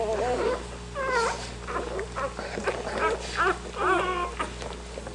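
Newborn German Shorthaired Pointer puppies squeaking and whimpering as they nurse: a run of short, high, wavering cries, over a low steady hum.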